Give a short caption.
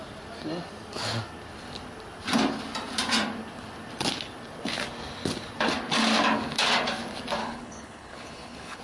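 Hand cart carrying a galvanized metal tub: scattered knocks and scrapes as the tub is handled.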